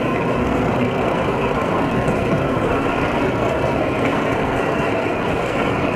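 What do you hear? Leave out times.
Broad Street Subway heavyweight train running steadily.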